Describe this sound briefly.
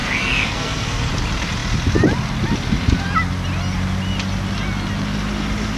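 Open-air background.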